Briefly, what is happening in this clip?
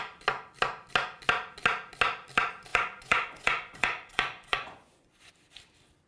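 Chef's knife slicing a red onion thinly on a wooden cutting board.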